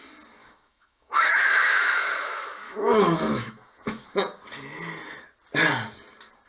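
A man's long, heavy exhale, fading out, followed by short wordless vocal sounds and a few mouth clicks.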